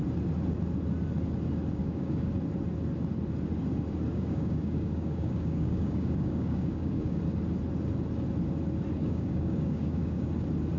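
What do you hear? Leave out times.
Cabin noise of a Boeing 737-700 climbing after takeoff, heard from a window seat over the wing: the steady, low-pitched noise of its CFM56-7B turbofans and the rushing airflow, with a faint steady hum on top.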